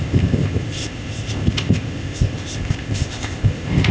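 A marker writing on a whiteboard: faint scratching strokes with a few short taps as letters are formed.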